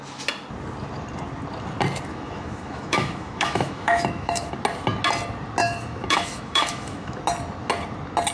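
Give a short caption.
A run of irregular sharp clicks and knocks.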